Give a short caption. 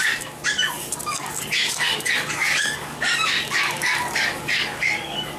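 Miniature dachshund puppies barking at play.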